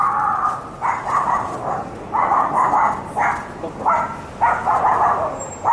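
A dog barking repeatedly, about eight barks in quick succession, each under a second long.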